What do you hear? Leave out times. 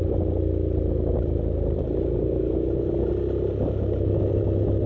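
Honda NC700 motorcycle's parallel-twin engine running at low revs on a stony dirt track, its pitch rising and falling several times with the throttle. Rattling and clatter over the loose stones run throughout.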